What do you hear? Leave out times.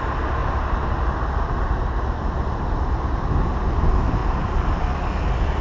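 Small classic car driving at a steady speed, heard from inside the cabin: a steady low engine and road rumble, with other traffic passing close alongside.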